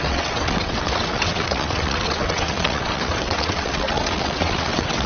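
Tuna thudding and flapping on a boat deck as they are pole-caught and swung aboard: a dense, rapid clatter of knocks over a steady low rumble and rushing sea.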